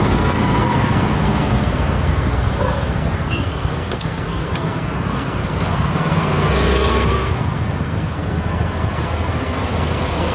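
Road traffic with motorbike and scooter engines running and passing, swelling briefly about seven seconds in as one passes closer.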